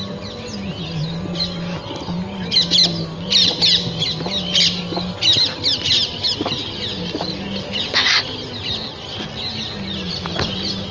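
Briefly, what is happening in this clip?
Many small birds chirping and calling in bursts over a low hum that steps up and down in pitch.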